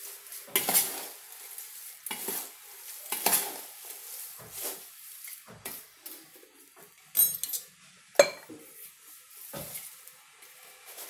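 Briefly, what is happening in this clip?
A metal spoon tossing dry chivda (fried poha, peanuts, cornflakes) in a large steel plate.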